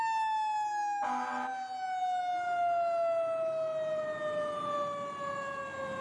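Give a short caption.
Fire engine siren.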